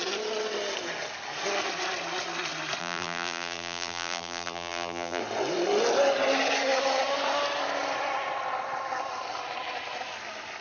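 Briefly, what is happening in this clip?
Electric RC speedboat's motor whining as it runs across the water.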